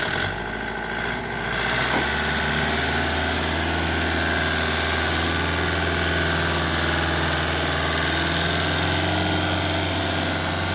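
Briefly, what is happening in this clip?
Kubota L1-285 tractor's diesel engine working hard while pulling a trailer loaded with about ten tons of logs.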